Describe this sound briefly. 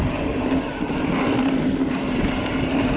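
Electric mountain bike rolling along a hard-pack dirt trail: the Bosch mid-drive motor hums steadily under the noise of the tyres and wind, with small knocks and rattles from the bike over the rough ground.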